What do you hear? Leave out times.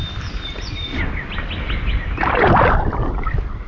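Water sloshing and splashing around hands holding a large river fish in shallow water.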